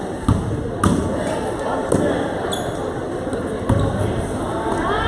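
A basketball bouncing on a gym floor: four separate thuds at uneven intervals, over the murmur of spectators' voices in a large gym.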